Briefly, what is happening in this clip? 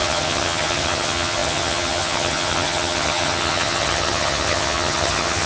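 Paddle-wheel pond aerator running, its wheel churning the water into a spray with a steady splashing hiss and a steady motor hum.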